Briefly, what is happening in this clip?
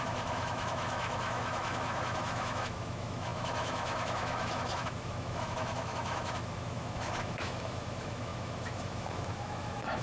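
Fingers rubbing and blending soft pastel on paper: a steady, soft scratchy rub.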